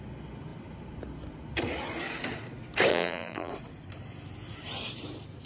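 Brushless-motor Traxxas TRX-4 RC truck driving on pavement in bursts of throttle: a burst about one and a half seconds in, a louder one about a second later, each fading quickly, then a smaller swell near the end.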